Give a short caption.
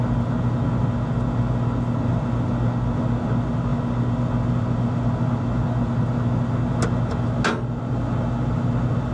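Steady low machine hum at a constant pitch.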